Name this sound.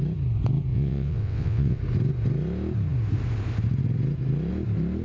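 ATV engine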